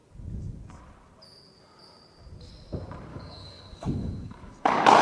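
A racquetball bounced on the hardwood court floor a few times, with sneakers squeaking, then a sharp loud hit about five seconds in that echoes through the enclosed glass court as the ball is served into the front wall.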